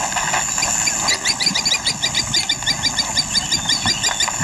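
A bird calling in a fast, even run of short chirps, about five or six a second, over a steady high-pitched insect drone.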